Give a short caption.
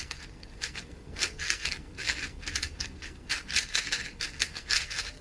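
GAN 460 M magnetic 4x4 speedcube being turned fast in a timed solve.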